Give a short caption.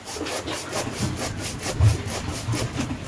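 Small knife shaving and scraping the hard foam of a round fishing buoy in many short, quick strokes.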